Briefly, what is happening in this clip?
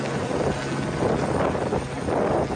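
Helicopter running close by, its rotor and turbine giving a steady drone while it lifts a load on a long cable.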